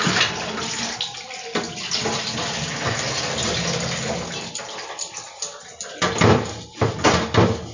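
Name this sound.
dish washing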